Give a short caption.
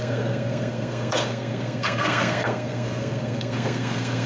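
Wooden spoon scooping shredded chicken off a plastic cutting board and dropping it into tomato sauce in a slow cooker: a few soft wet squelches and light knocks.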